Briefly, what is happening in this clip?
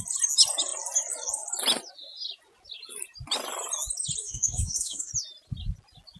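Small finches chirping and twittering in short bursts, with short low rumbles now and then.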